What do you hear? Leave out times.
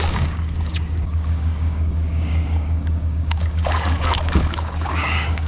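A boat motor running steadily with a low hum.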